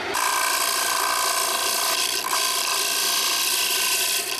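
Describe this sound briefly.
A steel gouge cutting the face of a walnut plate spinning on a wood lathe: a steady rough scraping of the tool edge on the wood over the lathe's running.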